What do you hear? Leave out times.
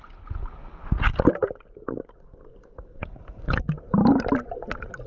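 Seawater sloshing and gurgling around a camera at the surface as it dips under and comes back up, with irregular splashes.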